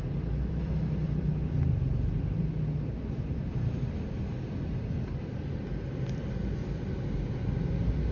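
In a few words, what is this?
car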